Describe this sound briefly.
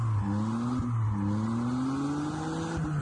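2008 Mitsubishi Outlander's engine held at high revs during a burnout, with tyres squealing as they spin.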